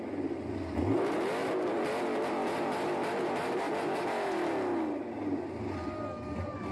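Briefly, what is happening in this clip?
The Tumbler Batmobile's engine being revved hard again and again, its pitch swinging up and down with each blip of the throttle.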